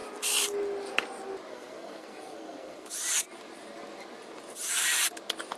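Cordless drill driving screws through a cabinet hinge's mounting plate into bamboo plywood, in short bursts: four runs of under half a second each, with a few light clicks between them.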